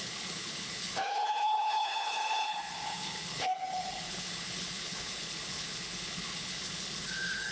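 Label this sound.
steam locomotive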